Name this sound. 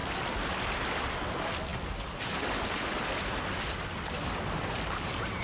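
waves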